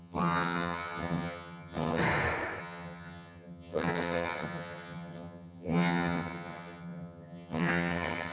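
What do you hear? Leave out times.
A man breathing out hard with each rep of bent-over dumbbell rows.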